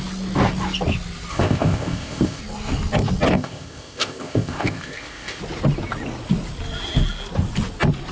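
Water slapping and knocking irregularly against a fishing boat's hull, over a steady low hum.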